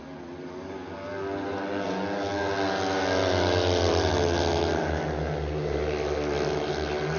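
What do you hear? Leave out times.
Several speedway bikes, 500 cc single-cylinder methanol-burning engines, racing at full throttle around the oval.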